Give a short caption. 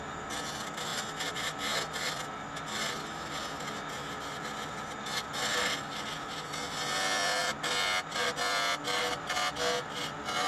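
Carbide-tipped turning tools cutting a wooden spindle spinning on a wood lathe.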